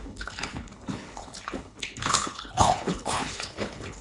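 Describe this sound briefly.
People eating khichuri with fried sides: faint chewing and mouth sounds with scattered short, crisp crunches of bites.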